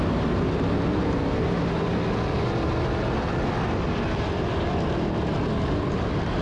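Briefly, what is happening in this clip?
Race car engine running at speed.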